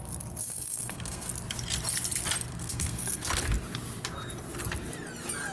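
Close-up handling noise: rustling with rapid light clicking and jingling as the phone is jostled against clothing and carried along.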